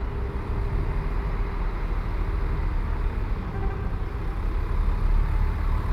lingering in front of the city library entrance, locked doors, usually it would be busy in and out here this time...
Nordrhein-Westfalen, Deutschland, 1 April 2020